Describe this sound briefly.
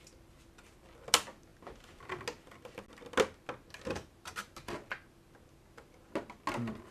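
Stiff clear plastic packaging trays crackling and clicking as they are handled and pried open, a string of irregular sharp clicks.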